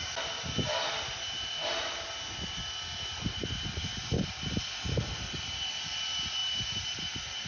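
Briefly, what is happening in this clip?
Canadian National 89, a 2-6-0 steam locomotive, standing under steam: a steady high whine over a hiss.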